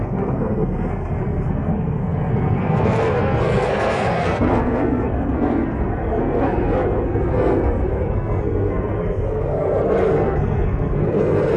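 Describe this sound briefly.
Chengdu J-20 stealth fighter's twin WS-10 turbofan engines in flight, a loud continuous roar.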